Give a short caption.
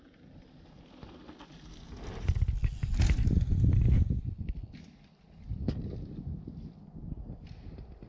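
Mountain bikes riding through dirt jumps, tyres rolling on packed dirt with several sharp knocks from landings, under a heavy low rumble.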